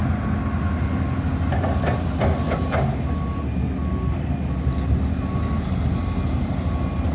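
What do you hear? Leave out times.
Heavy earthmoving machinery running with a steady low diesel rumble.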